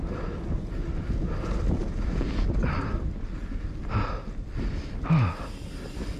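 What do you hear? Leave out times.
Commencal Meta HT hardtail mountain bike running downhill over rough trail: a steady rumble of tyres on dirt and rock, with irregular clattering and knocks from the bike over the bumps.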